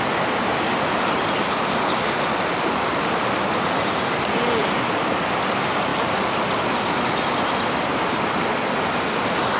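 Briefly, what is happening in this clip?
Steady rush of river water flowing over the rock shoals.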